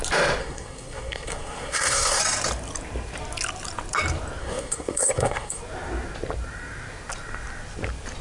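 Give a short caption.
Close-up chewing and mouth sounds of a person eating, with scattered sharp clicks and short noisy bursts.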